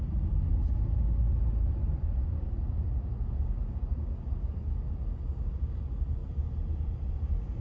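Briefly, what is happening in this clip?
Steady low rumble of a vehicle's engine and road noise, heard from inside its cab.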